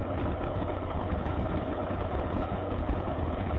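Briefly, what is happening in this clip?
Inverted Rotax 582 two-stroke twin engine driving a wooden three-blade propeller, running steadily and loudly as heard inside the ultralight's cockpit.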